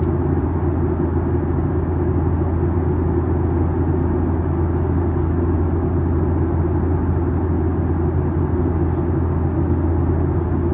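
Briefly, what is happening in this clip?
Steady, unchanging drone of a Boeing 737 MAX 8's engines and airflow heard inside the passenger cabin, heaviest in the deep low end.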